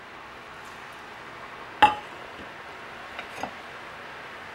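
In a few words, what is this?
deep frying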